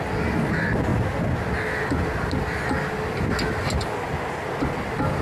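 Scattered light metallic clicks and ticks from a wrench working a brake caliper bolt.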